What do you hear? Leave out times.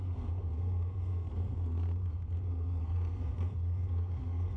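Steady low rumble of a moving vehicle heard from the vehicle itself as it drives along a paved road: engine drone and road noise.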